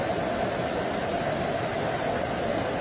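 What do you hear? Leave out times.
Muddy flash-flood water rushing down a stone stairway and along a flooded street as a steady, unbroken torrent.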